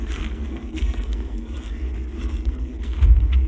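Footsteps on wood-chip mulch and dry leaf litter, with a low rumble of wind or handling noise on the microphone that grows louder near the end.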